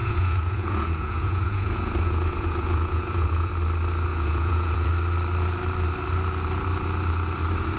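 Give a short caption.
Formula Vee racing car's air-cooled Volkswagen flat-four engine running hard, heard on board, its revs rising and falling as the car is driven through the corners.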